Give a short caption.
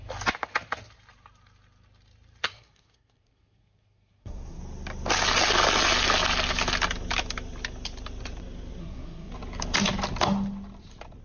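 Car tyres rolling over and crushing brittle objects.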